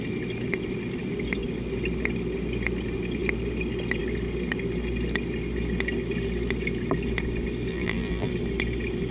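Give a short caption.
Water gurgling and trickling over a steady low hum, with many scattered sharp clicks throughout.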